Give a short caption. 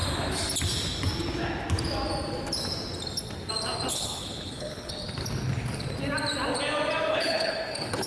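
Indoor basketball play in a sports hall: a basketball bouncing on the wooden court, sneakers squeaking in short high chirps, and players calling out.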